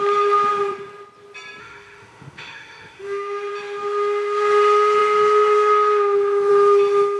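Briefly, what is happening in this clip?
A 4-4-0 steam locomotive's single-chime whistle blowing several long blasts for a grade crossing.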